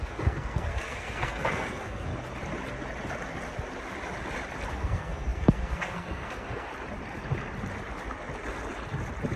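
River current rushing and slapping against an inflatable raft while it is paddled, with wind buffeting the microphone. There are a few sharp paddle splashes, the strongest about five and a half seconds in.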